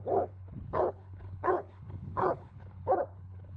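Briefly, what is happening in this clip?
Rottweiler barking at a helper in a blind during protection training, the bark-and-hold exercise.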